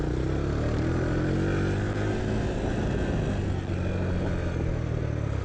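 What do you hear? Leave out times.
Yamaha Raptor 700R quad's single-cylinder engine running under way. Its note rises and falls in several steps as the rider works the throttle and gears.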